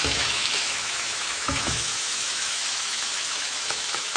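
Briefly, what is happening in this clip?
Eggplant and anchovy stir-fry sizzling in a frying pan, with a spatula clicking and scraping against the pan every so often as it is stirred.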